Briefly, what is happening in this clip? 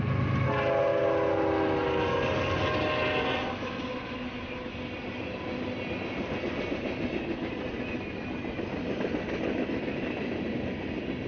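Union Pacific freight train passing close at speed.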